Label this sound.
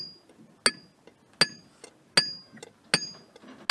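hammer on anvil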